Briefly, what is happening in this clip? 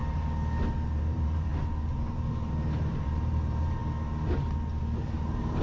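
Boat engine running steadily at speed under way through choppy water, a loud continuous drone with a few short knocks from the hull.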